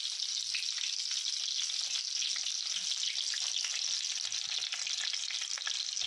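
Frozen, breadcrumb-coated chicken kababs shallow-frying in a little oil in a frying pan: a steady, bright sizzle with fine crackling.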